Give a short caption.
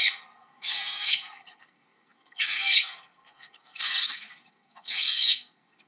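Otter calling.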